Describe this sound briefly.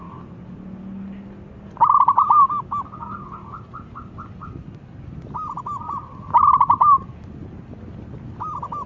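Zebra dove (perkutut) singing.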